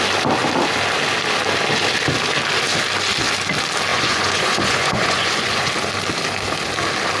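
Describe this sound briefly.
Mince and tinned chopped tomatoes sizzling steadily in a frying pan, with a wooden spatula stirring and scraping through them.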